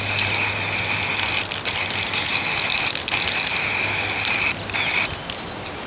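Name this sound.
spray can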